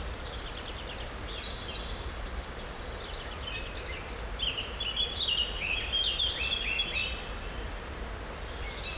Zona Turro, Muggio, Svizzera - S. Giovanni - Muggio, Switzerland
This soundscape was recorded next to the Breggia river in Valle di Muggio (Ticino, Switzerland), in the evening.
Bird's songs, crickets, insects, river.
It is a binaural recording, headphones are recommended.
Summer Solstice June 21, 2021
Ticino, Schweiz/Suisse/Svizzera/Svizra, 21 June 2021